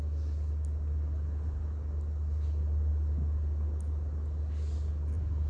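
A steady low hum, with two faint ticks about one and four seconds in.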